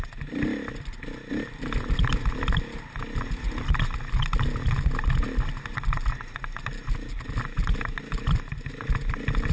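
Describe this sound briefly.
Enduro motorcycle engine revving up and down as the bike is ridden hard over a rough forest trail, its pitch rising and falling with the throttle.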